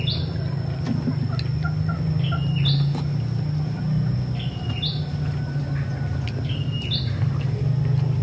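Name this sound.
bird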